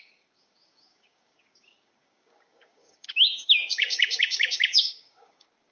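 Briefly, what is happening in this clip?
A songbird singing two phrases of clear whistled notes.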